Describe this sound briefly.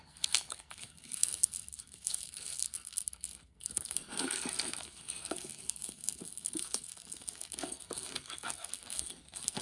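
Clear plastic shrink-wrap being torn and peeled off an instant noodle cup, crinkling and crackling in uneven bursts.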